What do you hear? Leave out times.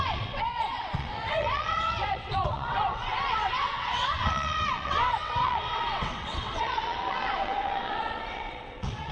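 Indoor volleyball rallies in a gymnasium: players' shouts and calls over the smack of ball hits, echoing in the hall.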